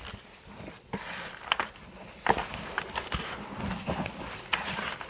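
Potting soil being mixed with water by hand in a plastic bucket: irregular rustling and scraping, with scattered light knocks against the bucket.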